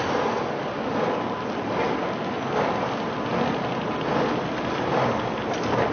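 Steady din of an underground metro station, its loudness swelling and easing slightly a little more often than once a second.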